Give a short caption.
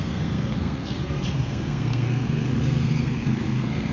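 Outdoor ambience by a pond.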